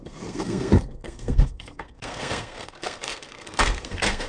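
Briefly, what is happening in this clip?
Cardboard shipping box being opened and unpacked by hand: tape and flaps pulled, crumpled kraft packing paper rustling and crinkling, with several sharp knocks and thuds of cardboard and wood being handled.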